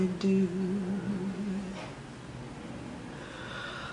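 A woman's unaccompanied voice holding a low, drawn-out note with a slow vibrato at the end of a phrase, fading out about halfway through.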